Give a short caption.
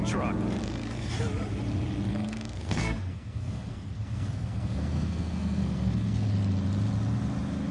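Lifted SUV mud truck's engine revving as it drives across a dirt field, its pitch climbing and falling several times with the throttle.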